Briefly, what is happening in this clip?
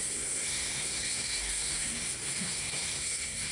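Aerosol spray-paint can spraying in long steady hisses.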